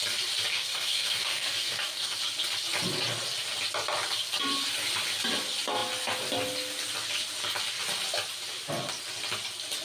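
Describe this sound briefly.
A metal spatula clinks and scrapes against a wok as battered tempe fritters are lifted out of the oil.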